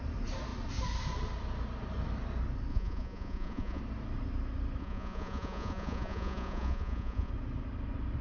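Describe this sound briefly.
Two sharp knocks.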